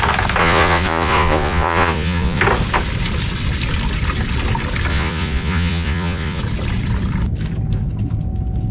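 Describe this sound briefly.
Cast net hauled in and emptied onto a fiberglass boat deck: water pouring and dripping off the net, scattered knocks and clicks, and baitfish flapping on the deck, over a steady low rumble.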